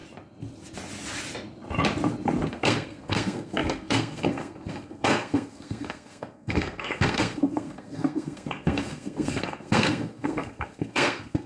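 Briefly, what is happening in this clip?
Wooden rolling pin rolling pizza dough out on a glass-topped table, with many irregular knocks and thuds as the pin and hands strike the glass.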